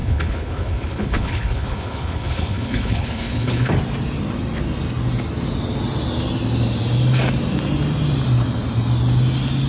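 A car engine running at a steady idle, its low hum swelling a little about seven to nine seconds in. One sharp knock about four seconds in, the loudest sound.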